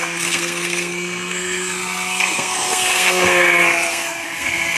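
Radio-controlled Seamaster seaplane's motor and propeller buzzing steadily in flight, louder with a slight dip in pitch as it passes about three and a half seconds in.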